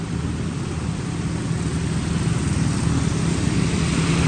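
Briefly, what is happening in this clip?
Distant road traffic.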